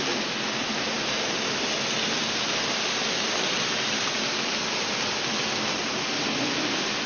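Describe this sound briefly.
Minitrix N gauge model trains running on the track: a steady whirring hiss of small motors and metal wheels on the rails, with a faint lower hum that comes and goes as trains pass.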